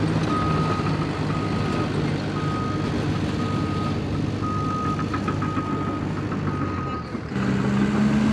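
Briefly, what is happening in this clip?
Caterpillar crawler dozer's diesel engine running steadily.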